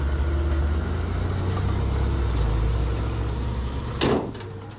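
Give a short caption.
Dump truck's diesel engine running under load as the hydraulic hoist tips the bed and rock spills out.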